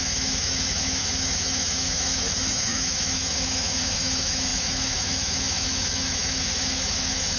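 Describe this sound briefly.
Enclosed abrasive-blasting head pressed against a wall, blasting grit at the render to strip graffiti: a steady, unbroken hiss of air and abrasive, with a low hum beneath.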